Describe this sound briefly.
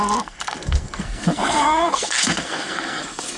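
Chickens clucking.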